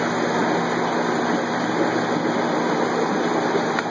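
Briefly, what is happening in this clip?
Aquarium air stones bubbling in a steady rush of fizzing water, with a low steady hum underneath.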